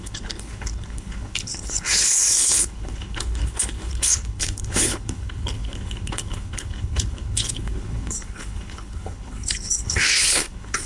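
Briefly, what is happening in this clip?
Instant ramen noodles being slurped from a fork in several short, loud, hissing bursts, with the fork clicking and scraping on the plate between them.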